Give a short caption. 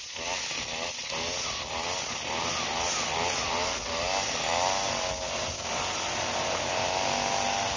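Gas string trimmer running faintly, its engine pitch rising and falling as it is throttled up and down.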